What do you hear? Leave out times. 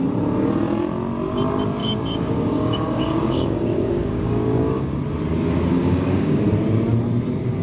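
A stream of motorcycles, sportbikes and cruisers, riding past one after another, their engines revving up in rising sweeps as each one accelerates by.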